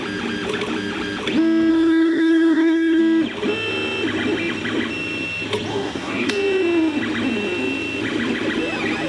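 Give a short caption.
FDM 3D printer at work.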